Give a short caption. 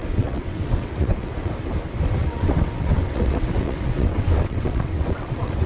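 Speedboat running fast across open sea: a steady low rumble of the boat and water, with heavy wind buffeting the microphone.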